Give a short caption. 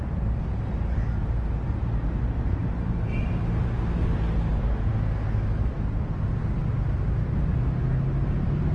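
Street traffic: a steady low rumble of vehicles passing.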